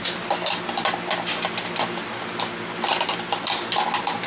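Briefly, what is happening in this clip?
Irregular clicks, taps and small knocks of toy robot parts being handled and worked apart during a teardown.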